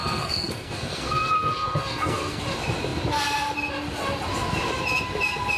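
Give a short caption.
Freight train of open-top hopper cars rolling past at close range: a steady rumble and clatter of steel wheels on the rail.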